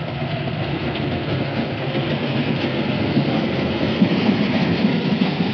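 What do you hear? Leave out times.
Steam-hauled freight train running along the line, a continuous rumble and rattle of locomotive and wagons that grows steadily louder.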